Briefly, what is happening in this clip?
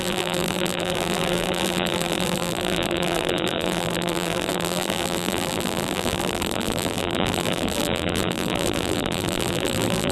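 Quadcopter motors and propellers buzzing steadily in flight, heard from on board.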